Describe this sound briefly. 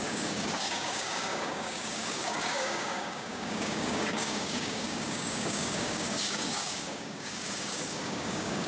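Machinery of a PET water-bottling line running.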